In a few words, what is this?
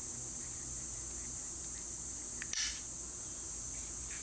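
workshop ambience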